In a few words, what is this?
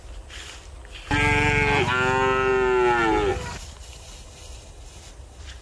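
cow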